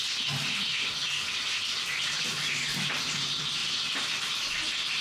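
Kitchen tap running, a steady stream of water splashing into the sink.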